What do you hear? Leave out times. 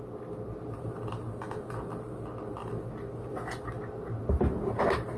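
Soft rustling and crinkling of a paper towel being folded by hand.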